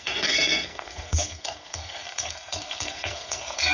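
Peeled garlic cloves sizzling in hot oil in an iron kadai as they roast, with a steel spoon stirring and clinking against the pan. The sizzle swells about half a second in and again near the end, with a sharp clink just past a second in.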